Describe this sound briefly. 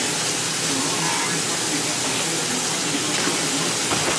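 Plastic snack bags and a paper bag crinkling and rustling as they are handled and packed, with a few sharper crinkles.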